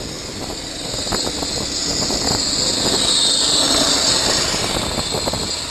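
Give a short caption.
BMW R1200RT motorcycle riding along, heard from a helmet-mounted camera.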